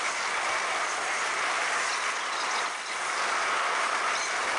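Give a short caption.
Freight train cars rolling past on the rails, a steady wheel-on-rail noise with some wheel squeal.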